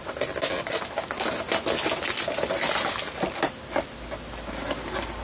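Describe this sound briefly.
A cardboard mystery blind box is opened by hand and the foil bag inside crinkled and torn.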